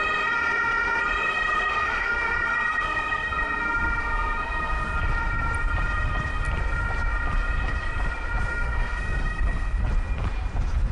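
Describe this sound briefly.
Two-tone emergency vehicle siren alternating back and forth between two pitches.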